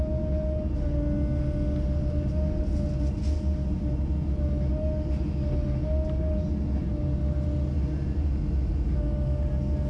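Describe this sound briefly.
Caterpillar 307E2 mini excavator's diesel engine running steadily, heard from inside the cab, with a steady high whine over the low drone that shifts slightly in pitch as the boom and bucket are worked.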